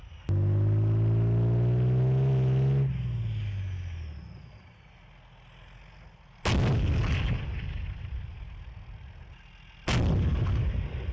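Two main-gun shots from a Leopard 2 tank's 120 mm smoothbore, a little over three seconds apart. Each is a sudden blast followed by a long rolling rumble. Before them, a loud engine drone rises slightly in pitch for a few seconds and then fades away.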